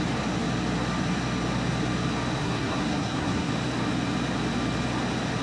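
A jet turbine running steadily: a loud, even roar with a constant high-pitched whine on top, unchanging throughout.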